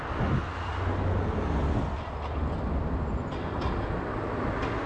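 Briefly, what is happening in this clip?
A car driving through city traffic: a steady low rumble of engine and tyres on the road.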